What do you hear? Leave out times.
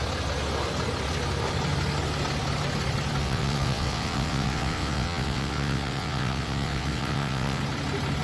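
Land Rover Discovery 4's diesel engine running at a low, steady drone under load as the SUV crawls up a steep dirt slope.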